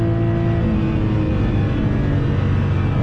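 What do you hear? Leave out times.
Porsche Cayman GT4 race car's flat-six engine heard from inside the cockpit at full throttle on track. Its pitch climbs through the revs and drops sharply at each upshift, several times over.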